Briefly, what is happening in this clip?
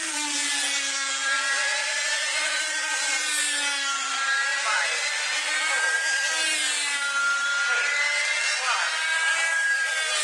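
Several small diesel model-aircraft engines of control-line combat models running flat out together: a high buzz made of several overlapping pitches, each rising and falling every lap or so as the models circle the pilots.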